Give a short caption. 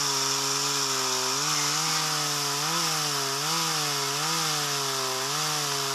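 Two-stroke Stihl chainsaw ripping lengthwise through a very hard log, its engine pitch wavering up and down as the chain bogs under load and picks up again.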